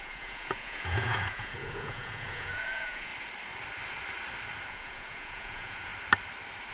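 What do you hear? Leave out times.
Wind rushing over a handheld action camera's microphone in flight on a tandem paraglider, a steady, loud buffeting noise. Brief higher sounds poke through it now and then.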